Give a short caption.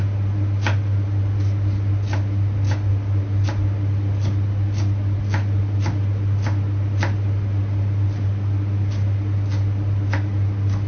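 Kitchen knife finely chopping fresh herbs on a cutting board.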